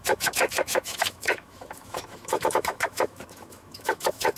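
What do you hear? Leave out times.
Chef's knife chopping an onion on a wooden cutting board: quick runs of knocks of the blade on the board, broken by short pauses.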